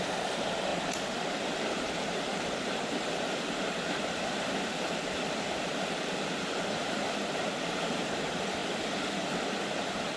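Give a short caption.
Steady rush of flowing water from a mountain stream and its small cascade.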